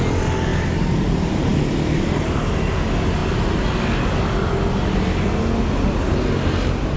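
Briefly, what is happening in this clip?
Steady, loud road traffic on a busy street, vehicles running past.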